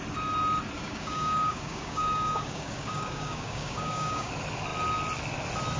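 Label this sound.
reversing alarm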